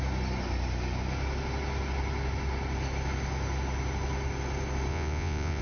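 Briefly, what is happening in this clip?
Hitachi excavator with a hydraulic vibratory pile hammer at work: a loud, steady low drone of the diesel engine and vibrating hammer.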